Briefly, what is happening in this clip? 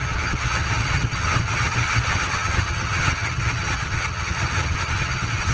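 Cruiser motorcycle running at a steady road speed, its engine a low rumble under steady wind rush, heard from a helmet-mounted camera. No gear changes or revving.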